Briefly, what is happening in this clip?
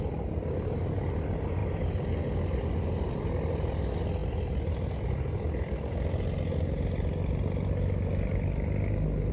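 Ferry engine running with a steady low drone, growing gradually louder.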